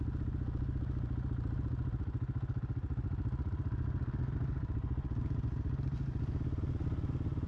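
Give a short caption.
KTM 500 single-cylinder four-stroke dirt bike engine running at low, steady revs, a continuous even thumping.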